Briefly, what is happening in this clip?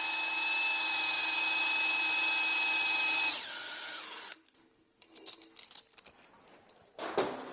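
Cordless drill spinning an automotive-style stone hone inside a hydraulic bottle jack's oiled steel cylinder, doing the last passes on its pitted bore.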